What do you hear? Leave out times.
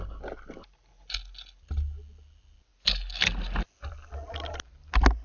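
Muffled water sloshing and splashing heard through an underwater camera housing.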